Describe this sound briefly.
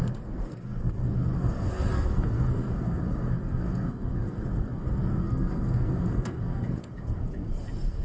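Car interior noise while driving slowly: steady engine and tyre rumble.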